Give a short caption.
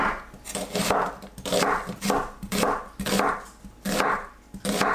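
Chef's knife slicing a peeled onion on a wooden cutting board.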